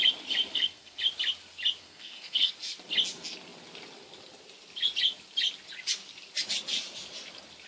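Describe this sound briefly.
Budgerigars chirping in many short, sharp calls that come in quick runs.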